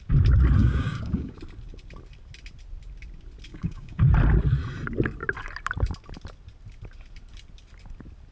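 Underwater, a diver's exhaled breath bubbles out of the regulator in two bubbly bursts about four seconds apart, each lasting about a second. Faint scattered clicks run between them.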